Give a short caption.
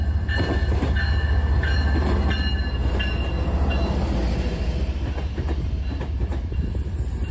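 MBTA diesel commuter train passing close.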